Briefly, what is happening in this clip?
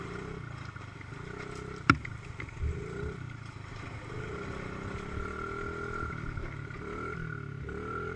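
Dirt bike engine running at slow trail speed, its note rising and falling with the throttle, with the engine of a side-by-side utility vehicle running just ahead.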